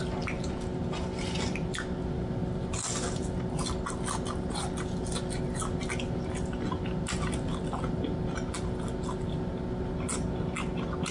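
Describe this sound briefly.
A person chewing fried fish: faint, irregular crunchy clicks of chewing over a steady low hum.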